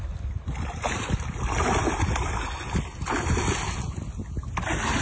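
Wind buffeting the microphone, with a hooked snook thrashing and splashing at the water's surface.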